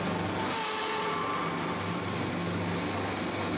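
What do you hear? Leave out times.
Paper-pulp egg tray forming machine running: a loud, steady machine hum with a few spells of hissing air now and then.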